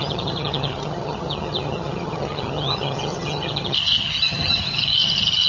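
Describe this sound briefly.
Several songbirds singing, a busy mix of rapid chirps and trills.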